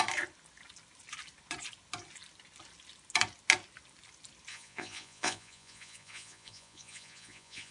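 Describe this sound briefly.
Spatula stirring saucy shredded chicken in a stainless steel skillet: irregular knocks and scrapes of the spatula against the pan.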